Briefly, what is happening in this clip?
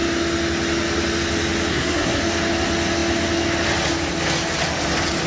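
Engines of heavy land-clearing machinery running steadily.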